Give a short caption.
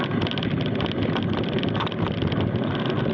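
Mountain bike coasting fast down a steep gravel track: a steady rush of tyre noise on loose stones, with constant sharp clicks and rattles of the bike over the bumps and wind noise on the microphone.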